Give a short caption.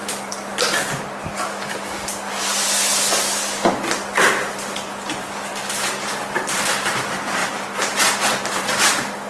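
Cardboard packaging being handled: a large cardboard box is slid open and its inner flaps pulled out, giving irregular rustles and scraping swishes, with a few sharp knocks of cardboard.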